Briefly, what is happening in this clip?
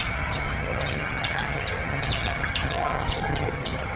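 Budgies chirping: a busy, irregular run of short chirps and clicks, with a faint steady high tone beneath.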